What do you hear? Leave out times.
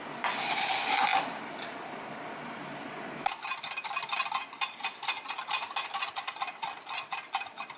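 Wire balloon whisk beating egg yolks and sugar in a glass bowl.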